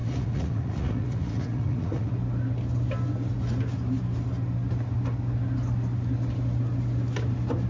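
Damp towels being pulled out of a 1966 Philco Flex-A-Wash top-loading washer tub, with faint rustling and a couple of sharp knocks near the end, over a steady low hum.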